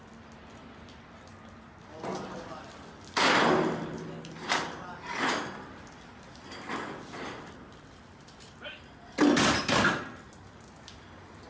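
Several sudden bangs and knocks from work on steel beams. The loudest comes about three and a half seconds in, with smaller ones after it and a loud pair near the end.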